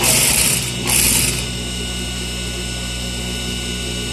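Industrial lockstitch sewing machine stitching down a folded collar edge in two short bursts within the first second and a half, then its motor humming steadily between runs.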